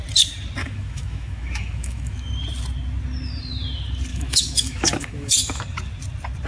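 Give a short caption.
Long-tailed macaques at close quarters.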